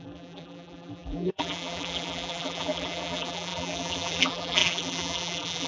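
CNC vertical mill's spindle running as a drill bit in its chuck bores into an aluminium enclosure, a steady hiss with a faint tone, broken by two brief sharp sounds about two-thirds of the way through. Before that, about a second and a half of quieter machine hum ends with a short rising sweep.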